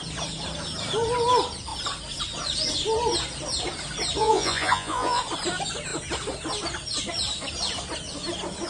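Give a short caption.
A flock of young bantam chickens clucking and giving many short, high calls as they feed, with a few sharp clicks.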